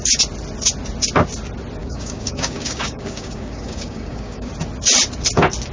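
Paper strips and masking tape handled on a wooden workbench, played back at four times speed: scattered short rustles, taps and scrapes. Near the end comes a louder rip as tape is pulled off the roll.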